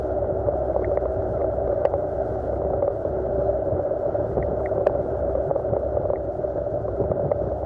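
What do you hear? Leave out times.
Yamaha 40 hp two-stroke outboard motor running at a steady cruising speed with the boat under way, an unchanging drone.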